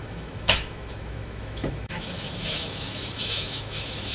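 A single sharp knock just under a second in, then a clear plastic bag crinkling and rustling as it is handled, starting about two seconds in and getting louder.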